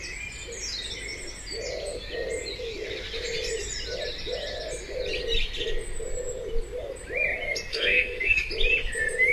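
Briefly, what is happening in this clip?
Several birds chirping and singing in quick, varied phrases.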